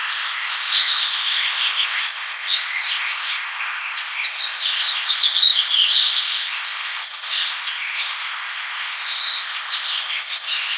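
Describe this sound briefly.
Songbird singing.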